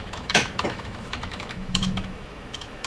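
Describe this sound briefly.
Typing on a computer keyboard: irregular runs of key clicks.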